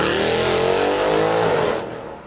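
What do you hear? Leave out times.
Mercedes-AMG V8 sedan accelerating hard.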